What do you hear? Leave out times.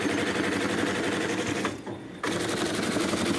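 Miruna G800 semi-automatic box stitching machine driving wire staples into corrugated cardboard box seams at about 700 staples a minute: a fast, even clatter of strikes over the hum of the machine's drive.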